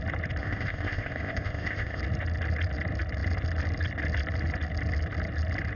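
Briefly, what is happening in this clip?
Steady low rumble of wind and road noise on the microphone of a GoPro mounted on a moving bicycle.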